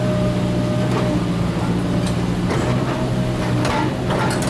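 Kobelco SK200 hydraulic excavator's diesel engine running steadily under load, with a steady whine above it, as the bucket digs into the ditch bed and lifts a load of wet mud. Several knocks and scrapes of the bucket come in the second half.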